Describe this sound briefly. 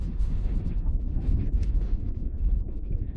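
Wind buffeting the camera microphone, a loud uneven low rumble.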